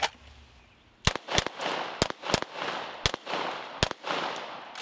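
Six pistol shots: two quick pairs, then two single shots about a second apart. Each shot is followed by a short trailing echo.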